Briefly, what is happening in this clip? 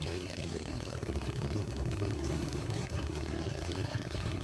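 Small kids' dirt bike engines running close by, the pitch wavering up and down with the throttle.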